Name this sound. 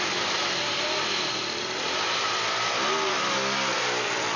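motorcycle engine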